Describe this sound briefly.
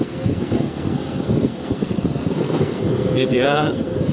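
Motorcycle engine running steadily while riding along a road, with wind rumbling on the microphone.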